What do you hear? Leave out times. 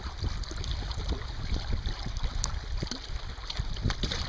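Wind buffeting the microphone over a low rumble, with choppy water slapping and splashing against a moving sea kayak's hull and paddle.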